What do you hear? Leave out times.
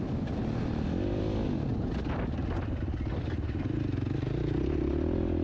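Husqvarna motocross bike's engine heard on board, revving up and falling back over and over as it accelerates, shifts and brakes around the track, with wind noise on the mic and occasional knocks from the bike.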